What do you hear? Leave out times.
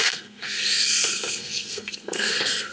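Close rustling and handling noises as a person moves about with the camera and gets onto a bathroom scale.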